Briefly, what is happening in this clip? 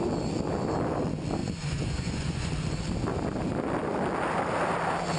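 A tricopter's electric motors and propellers humming steadily, heard from its onboard camera under heavy wind rush on the microphone.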